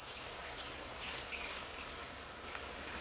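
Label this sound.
animal calls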